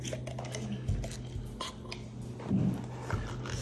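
Small handling noises on a cloth-covered tabletop: scattered light clicks and a few soft bumps as a glass jar of latex glue is brought out and set down, the strongest bump about two and a half seconds in. A low steady hum runs underneath and drops out for a while in the middle.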